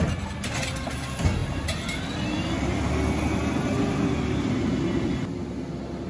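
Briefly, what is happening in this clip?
Peterbilt 320 side-load garbage truck running, with its Bridgeport Ranger automated arm, which is pretty rough, grabbing, lifting and dumping a wheeled cart; there are repeated sharp knocks and clanks as the cart and arm bang.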